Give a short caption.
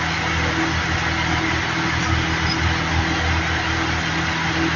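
Steady low background hum with a few light clicks.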